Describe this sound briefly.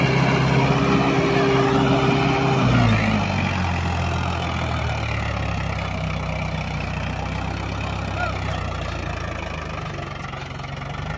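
Mahindra 475 DI XP Plus tractor's three-cylinder diesel engine working hard under load as the tractor, stuck in sand, strains to pull a loaded trailer.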